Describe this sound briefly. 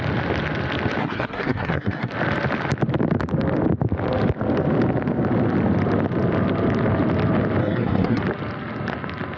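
Heavy rain and riding noise from a Sur-Ron electric dirt bike on a flooded path: a dense rush of rain and tyre spray with many drops ticking on the camera, swelling and easing as the bike goes. A faint thin electric motor whine drifts up and down underneath.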